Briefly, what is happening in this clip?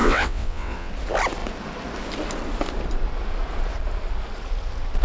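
Wind buffeting the microphone, a heavy low rumble.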